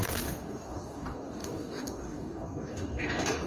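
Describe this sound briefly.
Scattered clicks and knocks of hands working plastic wire connectors and fridge panel parts, and of the camera being handled, over a low steady hum.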